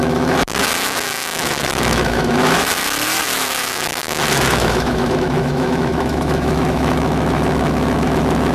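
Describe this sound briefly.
Chevy K20 pickup's V8 running just after start-up through a new true-dual exhaust with Flowmaster Super 10 mufflers and side-exit tips.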